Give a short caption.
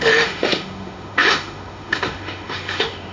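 Goats nuzzling and mouthing at a person's hands and clothing: a run of short, irregular rustles and clicks.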